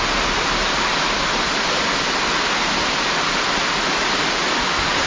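Cicadas buzzing in a steady, unbroken hissing drone that sounds like buzzsaws.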